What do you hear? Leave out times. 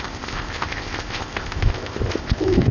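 A flock of fancy domestic pigeons cooing, with low rolling coos.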